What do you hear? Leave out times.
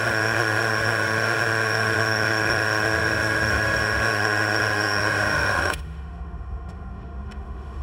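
A Traxxas Revo 3.3 nitro RC truck's small glow-fuel engine revs in quick rising and falling bursts as it is driven.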